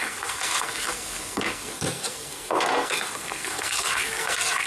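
Potato masher stirring and mashing potatoes with milk into a creamy purée in a stainless steel pot. Wet stirring with several knocks and scrapes of the metal masher against the pot, the loudest a little under three seconds in. After that comes a busier spell of scraping and stirring.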